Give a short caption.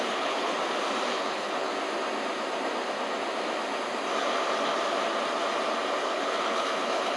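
Chiltern Railways diesel multiple unit running under power as it pulls out of the station, with a steady engine drone and fixed whining tones.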